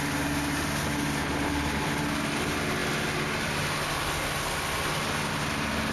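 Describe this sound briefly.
Piper Cub's engine and propeller running steadily in flight, heard from the cockpit as a constant drone with a strong rush of air over it.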